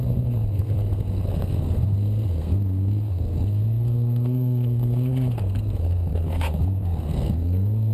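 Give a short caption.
Ford Festiva's small four-cylinder engine pulling hard on a dirt rallycross run.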